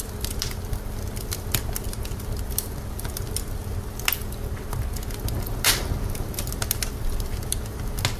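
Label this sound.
wood fire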